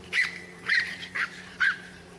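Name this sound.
dog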